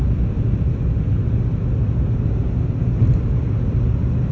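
Steady low rumble of tyre, road and engine noise heard inside a car's cabin at highway speed in a road tunnel, with one slight bump about three seconds in.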